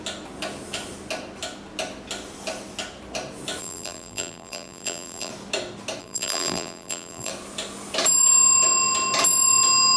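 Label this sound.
clock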